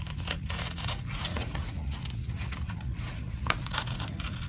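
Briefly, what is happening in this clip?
A sheet of paper being torn by hand along a lightly folded crease: a run of short, irregular rips and crackles, with a faint steady low hum underneath.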